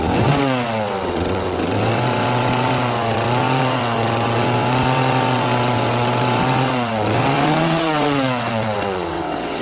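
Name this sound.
chainsaw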